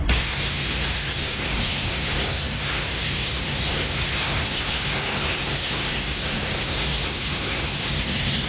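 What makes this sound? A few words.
water spray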